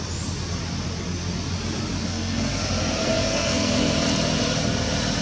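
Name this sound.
vehicle engine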